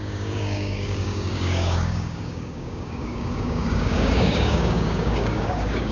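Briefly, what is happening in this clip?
Road traffic passing close by, motorcycles among it: a string of vehicles go past one after another, each swelling and fading with a falling pitch.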